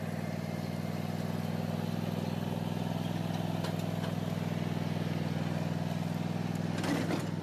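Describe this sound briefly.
John Deere riding lawn tractor's engine idling steadily.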